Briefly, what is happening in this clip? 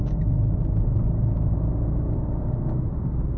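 Steady rumble inside the cabin of a Fiat Panda 4x4 cruising along: engine and road noise heard from the driver's seat.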